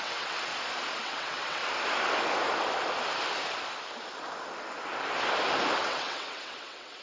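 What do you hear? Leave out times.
Small waves breaking and washing up a sandy beach.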